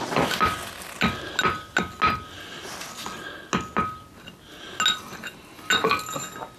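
Hand hammer striking a punch held on a glowing-hot steel bar on the anvil, punching the eye: about a dozen sharp metallic clinks in uneven groups of two or three, each with a short ring.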